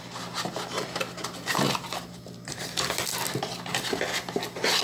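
Cardboard packaging handled by hand: the box's inner sleeve rubbed and slid against the cardboard, with several short scrapes and light knocks.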